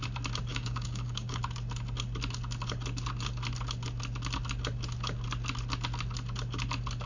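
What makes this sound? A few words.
mechanical keyboard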